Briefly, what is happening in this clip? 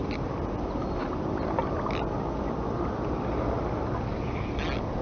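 Steady low rushing noise of wind and water.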